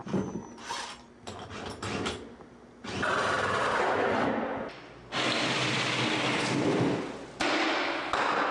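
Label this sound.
power tool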